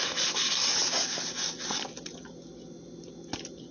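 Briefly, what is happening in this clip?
Paper cornstarch box being shaken out and a plate of chunky cornstarch being handled.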